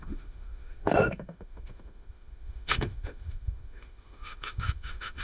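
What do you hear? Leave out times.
Clinks and knocks of cooking utensils and pots.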